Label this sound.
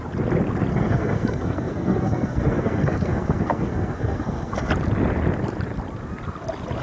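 wind and water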